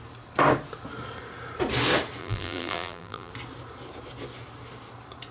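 Tabletop handling sounds: a sharp knock about half a second in, then short scraping and rubbing as dough sticks are lifted off a wooden board with a small plastic spatula and set into small metal baking pans, with faint clicks near the end.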